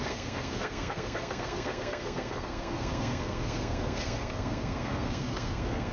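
A wooden spoon stirring chicken and vegetables in sauce in a metal sauté pan on a lit gas burner, with irregular clicks and scrapes of the spoon against the pan, over a steady low kitchen rumble.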